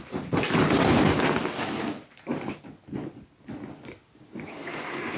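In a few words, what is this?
mattress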